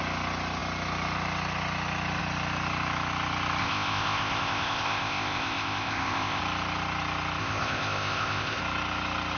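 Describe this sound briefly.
Husqvarna TF 544 power weeder's single-cylinder air-cooled diesel engine running steadily as its rotary tines till the soil.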